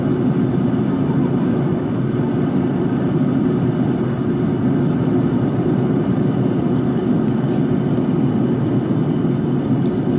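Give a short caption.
Steady jet airliner cabin noise in flight, engines and rushing air heard from a window seat over the wing, as an even low rumble with a faint steady hum.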